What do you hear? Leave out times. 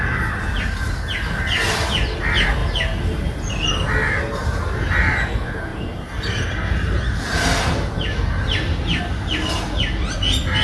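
Birds chirping and calling.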